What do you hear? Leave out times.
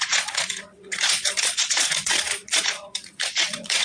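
Plastic 3x3 Rubik's cube being turned rapidly by hand: bursts of quick plastic clicks and rattles as the layers rotate, with a few short pauses.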